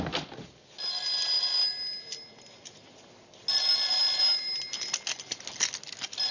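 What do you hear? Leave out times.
A desk telephone ringing.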